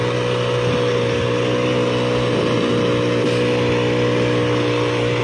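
Brush cutter engine running steadily at working speed while its weeder head churns through soil between crop rows.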